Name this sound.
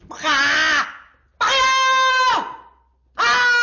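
woman screaming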